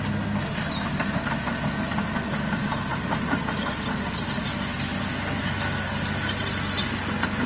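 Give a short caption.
Small Mitsubishi BD2J crawler dozer's diesel engine running steadily under load as it pushes soil.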